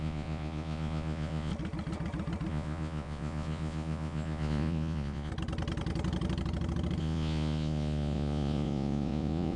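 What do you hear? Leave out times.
Motorcycle engine running on the move.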